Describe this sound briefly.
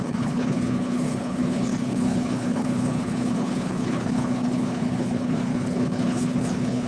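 Fiat 126p's small rear-mounted two-cylinder engine droning steadily at highway cruising speed, with road and wind noise, heard from inside the cabin.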